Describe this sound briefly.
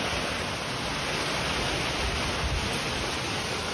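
Waterfall of about 25 metres, cascading down in tiers, with a steady rushing of falling water. A few brief low thumps stand out over it.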